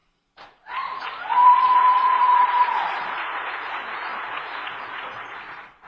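An audience applauding, starting about a second in, loudest early on and slowly tapering off, with a single steady held note sounding over it for about a second and a half.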